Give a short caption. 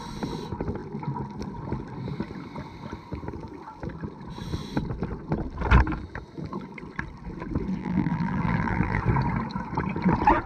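Underwater sound of a scuba diver breathing through a regulator, heard through a camera housing.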